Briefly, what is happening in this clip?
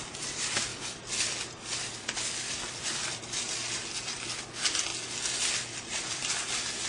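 Thin sewing-pattern tissue paper being scrunched and crinkled by hand: a continuous, irregular rustling crackle.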